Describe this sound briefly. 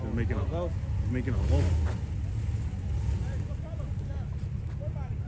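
Pickup truck engine running under load as the truck works its way up a steep dirt embankment.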